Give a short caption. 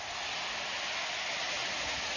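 Sea surf washing over a pebble and rock shore: a steady rush of water that slowly grows louder.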